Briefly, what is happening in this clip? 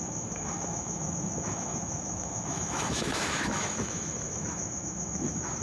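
A cricket's steady high-pitched trill, with a few knocks.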